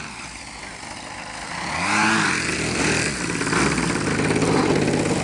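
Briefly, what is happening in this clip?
Gasoline engine of a radio-controlled aerobatic plane running as the plane comes in to land.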